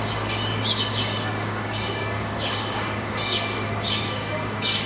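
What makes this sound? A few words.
crossing bell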